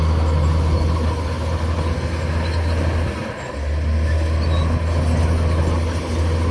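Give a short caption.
Komatsu bulldozer's diesel engine running steadily under work.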